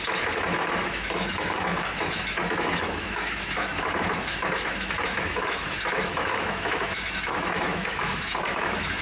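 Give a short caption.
Tube ice from a 5-ton-per-day tube ice machine clattering out of its stainless steel chute into a plastic tub during harvest.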